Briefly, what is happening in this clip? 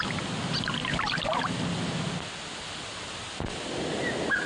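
Water splashing and dribbling in a shallow swamp.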